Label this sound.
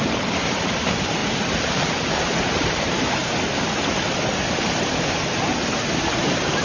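river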